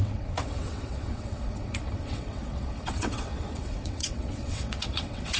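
A handful of short metallic clicks and clinks at irregular intervals from a Bushmaster AR-15 being handled, as its takedown pins are pushed through and the upper and lower receivers are worked apart.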